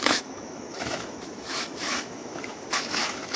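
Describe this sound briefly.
Machete chopping and stripping the soft, juicy sheaths of a banana stem: irregular crisp cracks, tears and crunches.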